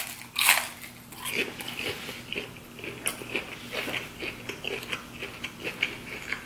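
Close-miked biting and chewing of battered fried seafood: one crisp crunch about half a second in, then steady chewing with small crunchy clicks a couple of times a second.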